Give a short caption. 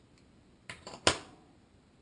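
Mostly quiet, with a few small clicks and taps as fly-tying tools and thread are handled at the vise.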